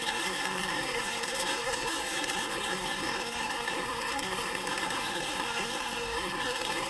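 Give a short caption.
Steady low hum and hiss with a few faint constant tones, even throughout: the background noise floor of a spoken-word recording, with no speech.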